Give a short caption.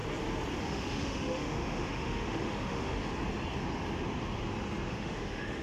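Steady outdoor din of a crowd and vehicles: distant voices mixed into a constant rumble, with no single sound standing out.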